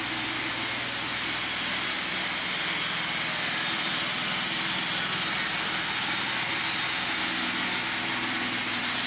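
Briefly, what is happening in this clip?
Steady mechanical whir and hiss of body-shop machinery with a low hum underneath, growing gradually louder.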